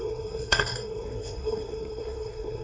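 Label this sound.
spoon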